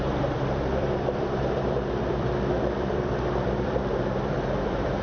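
Electric box fans running: a steady rush of air with a constant low motor hum.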